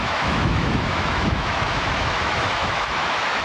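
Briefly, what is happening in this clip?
Strong wind blowing across the camcorder's microphone: a loud, continuous rushing that rises and falls in gusts.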